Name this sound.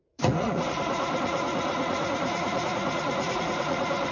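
diesel engine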